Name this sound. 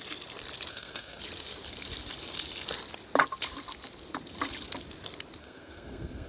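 watering can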